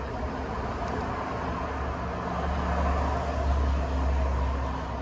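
A low rumble over a steady hum, swelling about two seconds in and fading near the end.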